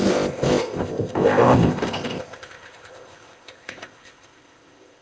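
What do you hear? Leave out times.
Tool work on the front seat's hold-down bolt of a car.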